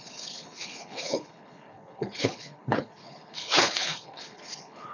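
Clear plastic wrapping crinkling and rustling in irregular bursts, with a few sharper crackles, as a pair of shoes is pulled out of it.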